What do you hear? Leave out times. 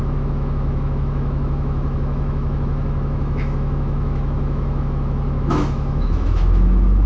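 Bus engine idling steadily.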